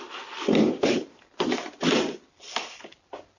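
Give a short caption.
Stiff clear plastic clamshell packaging being cut with a utility knife and handled: irregular crackles, scrapes and knocks with short pauses between them.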